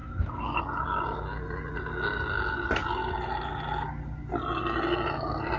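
A hungry pet pig squealing behind a closed door: two long, drawn-out squeals, the first lasting about three and a half seconds and the second starting about four and a half seconds in, with a sharp click near the three-second mark.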